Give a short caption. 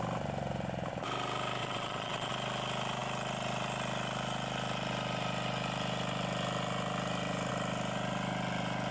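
A 10 hp diesel power weeder's engine running steadily under load as it cultivates between crop rows.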